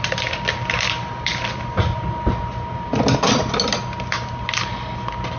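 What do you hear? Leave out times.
Plastic food packaging crinkling and rustling in the hands as it is turned over and handled, with a scatter of small clicks.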